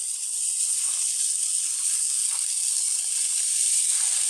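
Raw beef burger patties sizzling as they are laid on the hot grate of a charcoal kettle grill over direct heat from the coals: a steady high hiss with a few faint crackles.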